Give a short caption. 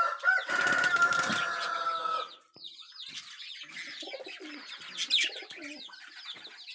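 A flock of caged budgerigars chattering with rapid high chirps throughout, with a few short wing flutters.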